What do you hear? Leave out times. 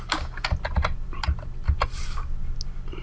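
Typing on a computer keyboard: irregular, sparse key clicks, over a steady low hum.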